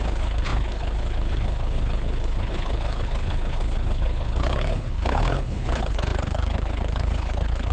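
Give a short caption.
New Holland T5050 tractor's four-cylinder diesel engine running at low revs just after being started, as the tractor moves off slowly.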